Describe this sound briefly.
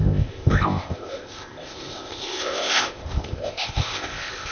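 Scattered voices and laughter.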